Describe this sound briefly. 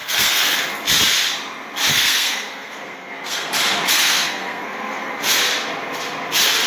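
Aluminium grill-making machine running, its roller of slitting discs cutting an aluminium strip into grill mesh: a loud, steady mechanical clatter.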